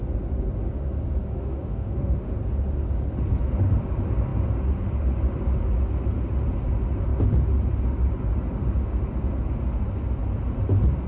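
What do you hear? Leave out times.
Car travelling at freeway speed.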